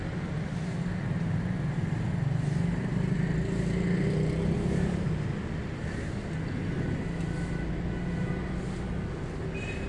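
Steady engine rumble of street traffic, with a thin high tone joining about nine and a half seconds in.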